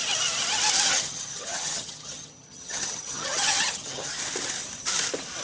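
Electric motor and geartrain of an RC scale rock crawler whirring in spurts as it crawls over rock and dry leaves, easing off briefly about halfway through.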